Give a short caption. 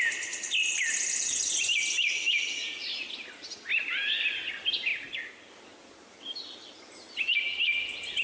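Birds singing: rapid chirps and trills in long phrases, with short pauses between them.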